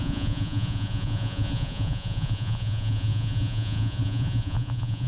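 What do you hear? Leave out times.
Motorcycle engine running under way on a winding road, its note stepping up and down several times with throttle and gear changes, over steady wind and road noise.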